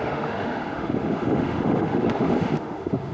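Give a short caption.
A 1981 Cessna 172 Skyhawk's four-cylinder Lycoming engine and propeller run at full power as the plane climbs out on a go-around after an aborted landing.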